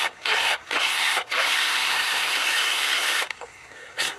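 Cordless drill with a countersink bit spinning up in three short pulses, then running steadily for about two seconds as it bevels a screw hole in a hardwood transition strip. Two quick blips of the drill follow near the end.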